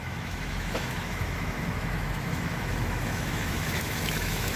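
Pork chops sizzling in butter in a frying pan on a portable propane stove, a steady hiss that grows a little louder, over a low steady rumble of traffic.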